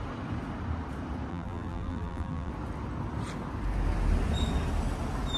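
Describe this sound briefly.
Road traffic on a town street.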